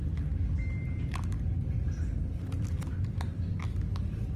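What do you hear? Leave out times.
Scattered small crunches and clicks of food being chewed by a baby macaque and broken apart by hand, over a steady low hum.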